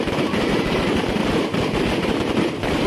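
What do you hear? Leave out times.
Fireworks going off close by: a fountain shooting crackling stars that burst in a dense, rapid, unbroken string of pops and crackles.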